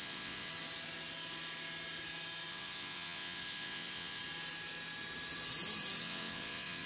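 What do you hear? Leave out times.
Horizontal band sawmill running and cutting through a log: a steady, loud machine whine under a high hiss of the blade in the wood.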